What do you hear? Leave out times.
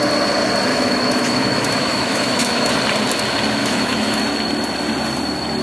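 A van's engine running as it drives slowly past, over a steady outdoor hiss with a thin high-pitched whine.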